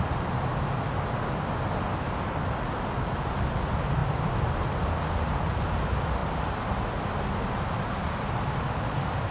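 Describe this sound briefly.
Cricket chirping.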